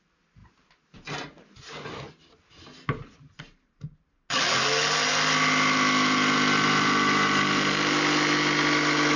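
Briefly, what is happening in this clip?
A few knocks of handling.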